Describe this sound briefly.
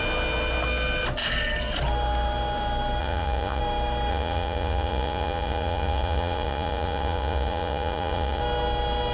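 Canon Selphy CP1300 dye-sublimation photo printer printing.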